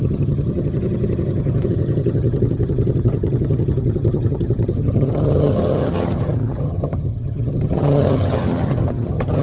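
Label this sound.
motorcycle exhaust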